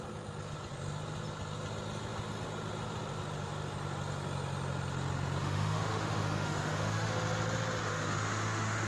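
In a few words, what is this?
truck engine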